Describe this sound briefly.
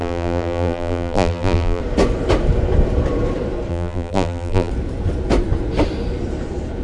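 Chichibu Railway 7500-series electric train running on the line with a low rumble and a run of sharp, irregular clicks as its wheels cross rail joints.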